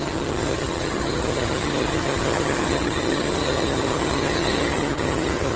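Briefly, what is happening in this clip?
Steady aircraft turbine noise on an airport apron.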